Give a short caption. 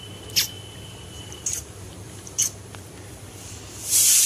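Cat lapping from a bowl, heard as a few soft clicks over a steady low hum.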